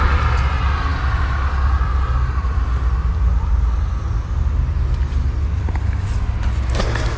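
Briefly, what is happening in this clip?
A motor vehicle passes on the street.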